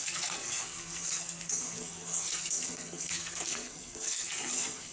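Eggs frying in butter in an iron kadai: a steady faint sizzle, broken by irregular scrapes and taps of a steel spoon against the pan as the eggs are moved.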